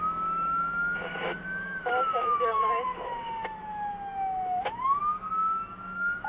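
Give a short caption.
Fire-rescue vehicle's siren on wail, heard from inside the vehicle.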